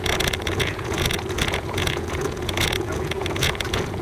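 Wind and road rumble on a camera microphone riding along on a bicycle: a steady low drone with a scratchy rustle repeating about two to three times a second.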